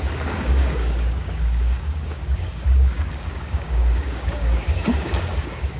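Wind buffeting the microphone: a low, irregular rumble that swells and drops, with faint voices in the background.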